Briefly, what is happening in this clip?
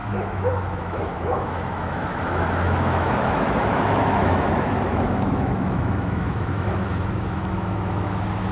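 Street traffic.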